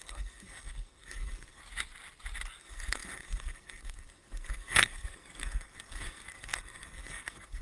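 Dog sled sliding over snow behind a husky team, making irregular low thumps and knocks as it jolts along, with one sharp knock about four and a half seconds in.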